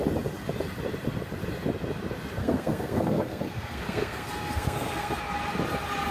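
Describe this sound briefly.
Double-stack intermodal freight train rolling past: a steady rumble of wheels on rail.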